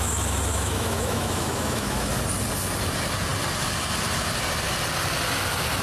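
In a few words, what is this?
truck engine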